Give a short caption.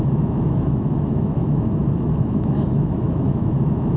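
Steady cabin noise of an airliner in cruise flight: jet engine and airflow noise.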